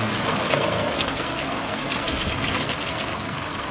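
Diesel engine of a heavy farm machine, a tractor or bogged-down combine harvester in a muddy paddy, running steadily and gradually getting quieter.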